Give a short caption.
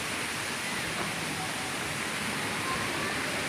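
Waterfall pouring onto rocks and a shallow pool.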